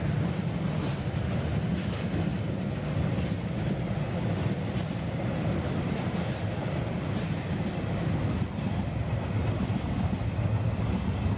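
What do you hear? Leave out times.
Diesel-electric freight train passing close by.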